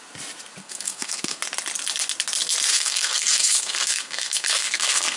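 Foil trading-card pack wrapper crinkling and tearing as it is handled and opened, a dense run of irregular crackles that picks up about half a second in and grows louder near the end.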